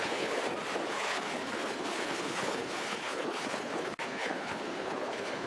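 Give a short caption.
Surf breaking and washing on a beach, a steady rushing noise with wind buffeting the microphone.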